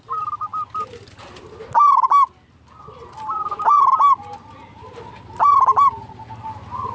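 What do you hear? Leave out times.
Zebra dove (perkutut) cooing.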